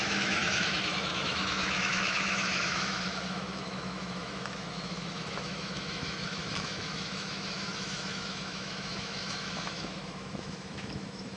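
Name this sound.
engine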